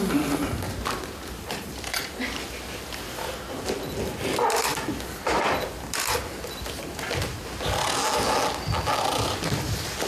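Dancers' bodies and bare feet moving on a stage floor: scattered knocks and shuffles, with breathing and a short falling vocal sound at the start.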